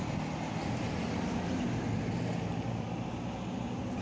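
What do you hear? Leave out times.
A passing motorcycle's engine hum, fading away.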